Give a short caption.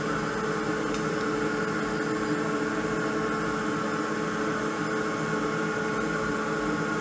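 Steady whirring hum of the fans on a diode laser engraver setup: the enclosure's wall-mounted exhaust fan and the laser machine running, with a few constant tones in the hum.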